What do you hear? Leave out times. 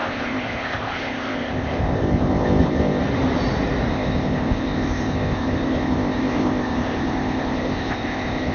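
Electric train running past on the tracks: a long, loud rush of wheel and running noise over a steady hum.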